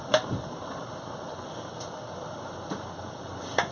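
A few sharp, isolated knocks of a knife cutting asparagus on a cutting board, the strongest about a third of a second in, over a low steady background hiss.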